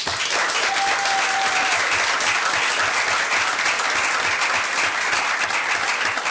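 A roomful of people applauding, breaking out suddenly and going on steadily for about seven seconds before dying away at the end.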